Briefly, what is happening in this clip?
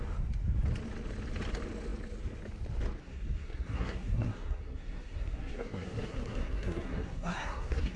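Wind noise buffeting the microphone on a mountain bike riding fast down a dirt trail, with the tyres rolling over dirt and a few short knocks and rattles from the bike over bumps.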